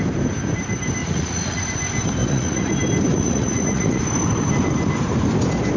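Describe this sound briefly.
CN freight train with EMD diesel locomotives rolling past, a steady low rumble of engines and wheels. A thin, steady high-pitched whine runs over it.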